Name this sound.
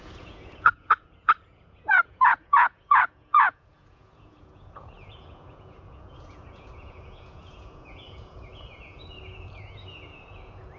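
turkey call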